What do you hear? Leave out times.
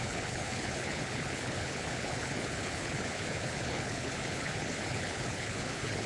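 Steady, unbroken rush of flowing creek water.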